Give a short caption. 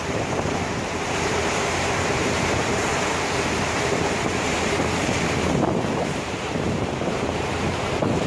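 Steady rush of wind buffeting the microphone over the churning, splashing wake of a moving passenger ferry, with a low, steady rumble from the boat underneath.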